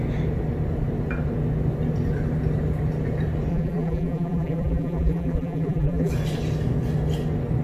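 Whiskey being poured from a bottle into a jigger, then tipped into a metal cocktail shaker with a short splash about five and a half seconds in, over a faint steady low hum.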